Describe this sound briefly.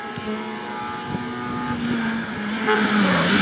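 Opel Astra rally car's engine at full throttle, its note climbing steadily.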